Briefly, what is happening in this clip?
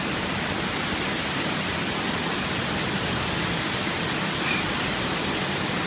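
Heavy rain pouring steadily in a thunderstorm.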